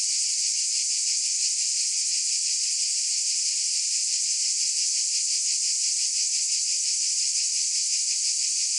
Sound recording of cicada singing during the summer in South of France (Minervois).
Recorded by a setup ORTF with 2 Schoeps CCM4
On a Sound Devices Mixpre 6 recorder
Occitanie, France métropolitaine, France